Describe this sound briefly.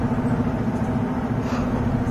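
A steady low mechanical hum.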